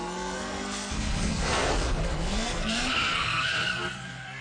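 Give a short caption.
A car engine revving with tyres skidding and squealing on the road.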